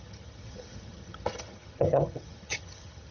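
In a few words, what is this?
handling noise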